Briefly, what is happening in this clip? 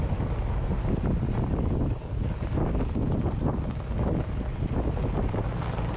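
Truck engine running with a steady low drone while driving.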